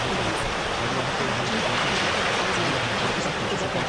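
A steady rushing noise, swelling slightly about two seconds in, laid over faint sped-up spoken affirmations that murmur underneath, layered so they are hard to make out.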